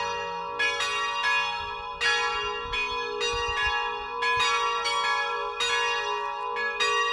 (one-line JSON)
{"title": "Gießen, Deutschland - Glocken der Lichtkirche", "date": "2014-06-13 12:13:00", "description": "Three people with sound proof head phones (needed!) ring the bells of the temporarily installed \"Lichtkirche\" at the Landesgartenschau. Systematic tuning (of the bells) meets chaotic coordination. Recorded with ZoomH4N", "latitude": "50.59", "longitude": "8.69", "altitude": "161", "timezone": "Europe/Berlin"}